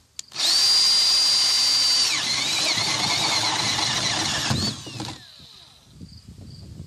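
Power drill with a 1-inch bit boring through a plastic kayak deck, one of a ring of holes for a hatch opening. The motor starts about half a second in with a loud steady whine, the pitch drops and wavers partway through, then it stops near five seconds in and winds down with a falling whine.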